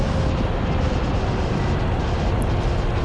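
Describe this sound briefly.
Motorcycle engine running steadily with wind rushing over the microphone while riding.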